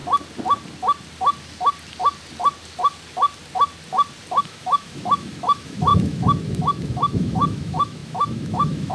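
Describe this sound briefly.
White-breasted waterhen (ruak-ruak) call.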